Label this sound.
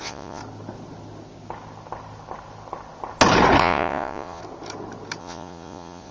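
rifle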